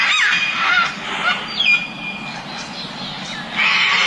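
Birds calling: a few quick gliding calls at the start and one longer held call about two seconds in, fairly faint. A brief rush of noise follows near the end.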